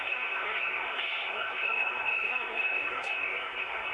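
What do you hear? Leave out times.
Sound decoders in model Reading Fairbanks-Morse Trainmaster diesels play a running diesel engine through small speakers. Over it come two long horn blasts.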